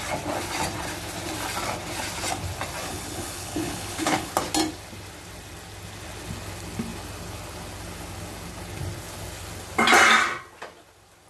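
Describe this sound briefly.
Ground onion, tomato and green chilli paste sizzling as it fries in hot oil and masala in a steel pan, with a metal fork scraping and tapping on the pan as it spreads the paste.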